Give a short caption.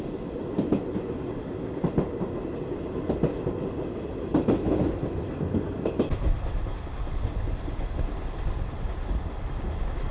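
Running noise and wheel clatter of an Indian Railways express train at speed, heard from an open coach door.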